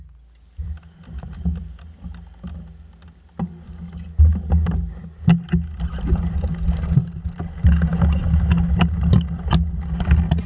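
Wind buffeting a camera microphone, an uneven low rumble that gets louder about four seconds in, with scattered clicks and knocks from mountain bikes being handled and ridden on a dirt track.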